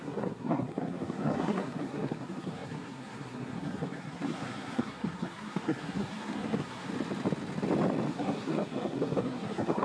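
Diesel engine of a 2006 Ottawa 30 yard spotter truck running as the truck moves, getting louder about seven and a half seconds in, with some wind on the microphone.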